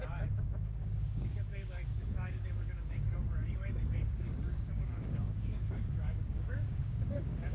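Outboard motor of an inflatable boat running steadily, a low even drone, with faint indistinct voices of passengers over it.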